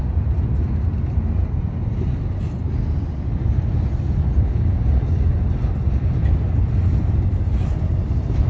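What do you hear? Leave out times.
Double-stack intermodal freight cars rolling past: a steady low rumble of steel wheels on rail.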